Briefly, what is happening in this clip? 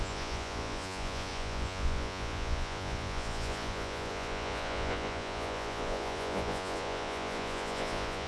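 Diesel train running past along the track, its wheels clattering on the rails.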